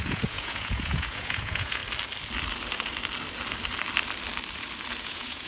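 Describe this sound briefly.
Bicycle tyres crunching and rattling over a gravel trail.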